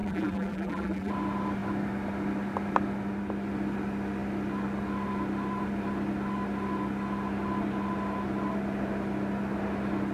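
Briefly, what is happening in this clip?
Steady mechanical hum of a running kitchen appliance, with a couple of sharp clicks.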